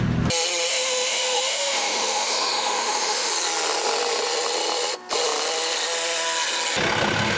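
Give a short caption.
Handheld power tool running steadily as it cuts through a water heater's steel tank.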